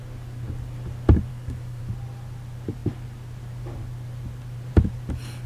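Computer mouse button clicks picked up by the microphone: a few sharp clicks, the loudest about a second in and near the end. Under them runs a steady low electrical hum.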